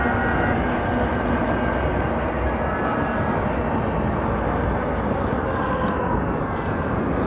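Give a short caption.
Whine of several electric motors from e-bikes and electric skateboards riding together, the pitches drifting up and down with speed, over a steady wind and tyre rumble.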